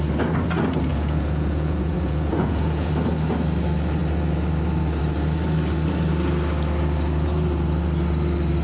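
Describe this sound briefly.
Hitachi excavator's diesel engine running steadily, heard close from the cab while the arm works.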